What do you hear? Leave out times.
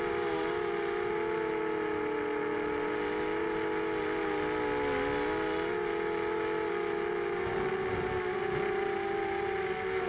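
FPV quadcopter's electric motors and propellers heard from the onboard camera, a whine of several close pitches that rise and fall together with the throttle.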